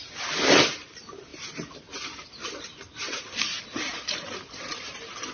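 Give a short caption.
Farmyard ambience.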